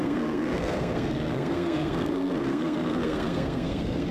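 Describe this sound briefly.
450cc motocross bike's engine at race pace, heard close up from on the bike, revving up and down again and again as the throttle is opened and closed.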